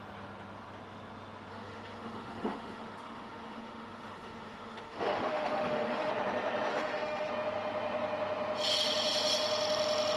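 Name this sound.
lathe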